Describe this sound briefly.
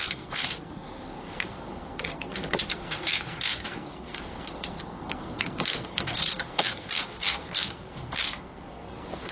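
Ratcheting screwdriver clicking as it drives screws into the sealing plate of a clutch servo housing.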